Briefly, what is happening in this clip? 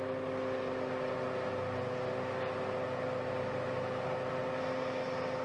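Hitachi-based Kiesel KMC520 high-reach demolition excavator running, its diesel engine and hydraulics giving a steady whine as the long boom is lowered.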